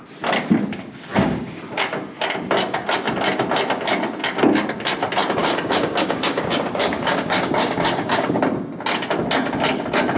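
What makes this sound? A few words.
hammer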